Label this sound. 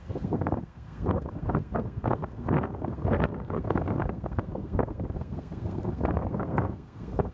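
wind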